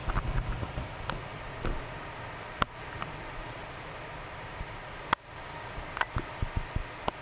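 Heavy rain and wind in a strong thunderstorm: a steady hiss, with gusts buffeting the microphone about half a second in and scattered sharp taps through the second half.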